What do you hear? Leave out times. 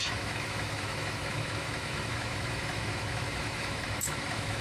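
Pattern and sand-mould pieces being handled: scattered light clicks and knocks.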